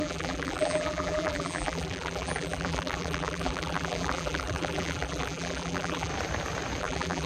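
Steady rain falling, with the sharp ticks of single drops landing close by.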